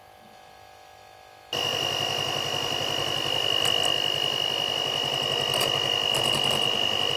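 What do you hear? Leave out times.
Electric hand mixer running with a steady high whine, its wire beaters whipping a thick creamy mixture in a glass bowl.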